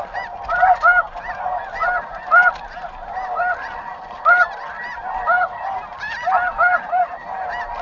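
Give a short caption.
Snow geese calling: a dense, unbroken chorus of short, high honks, many overlapping.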